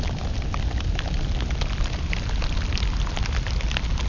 Loka, river Drava - winter will be gone soon, rain on pumpkin shells